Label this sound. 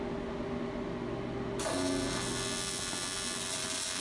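welding arc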